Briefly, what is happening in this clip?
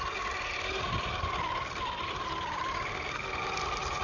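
RC car motor whining steadily, its pitch wavering slightly up and down with the throttle, over an uneven low rumble with a few thumps.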